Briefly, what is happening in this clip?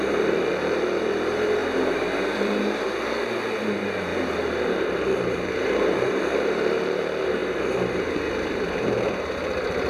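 Honda Vision scooter engine running steadily at idle.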